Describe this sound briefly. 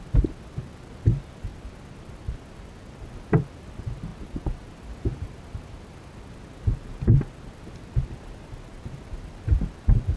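Irregular dull knocks and taps, muffled through a GoPro's waterproof housing underwater, as rock bass and bluegill crowded in a wire minnow trap bump against the camera and the mesh.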